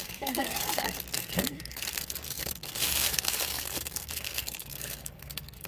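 Thin plastic salad-kit and crouton bags crinkling and rustling in the hands as croutons are shaken out of their bag onto the lettuce, with many small irregular crackles.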